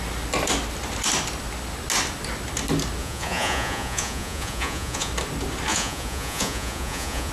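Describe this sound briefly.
Irregular light clicks and taps of wires and pliers being handled against plywood and wood framing as the wiring is pulled through and tidied, over a low steady hum.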